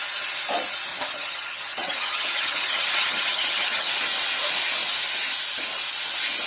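Fried onions and a freshly added ground spice paste sizzling in hot oil in a kadai, a steady frying hiss, as a metal spatula stirs and scrapes them round. The masala is being fried down. Two sharp clicks from the utensils come just after the start and about one and a half seconds in.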